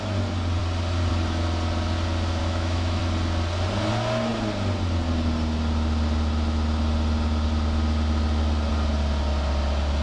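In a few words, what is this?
car engine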